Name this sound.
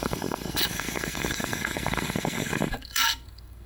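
bong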